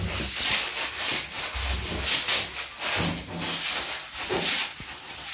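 Rough scraping strokes repeating irregularly, about two or three a second.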